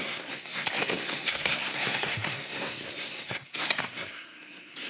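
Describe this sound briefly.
Bubble wrap crinkling and rustling as it is pulled back and unwrapped by hand, with many small crackles.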